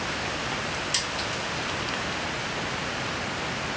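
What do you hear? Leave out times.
A steady, even hiss with a few short, sharp clicks scattered through it.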